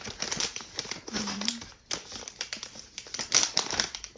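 Clear plastic wrapping crinkling and crackling in irregular bursts as it is handled and torn open by hand to break its seal, loudest about three and a half seconds in.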